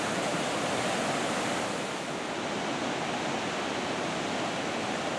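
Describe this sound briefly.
Loud, steady rush of white water from a river waterfall pouring over a ledge.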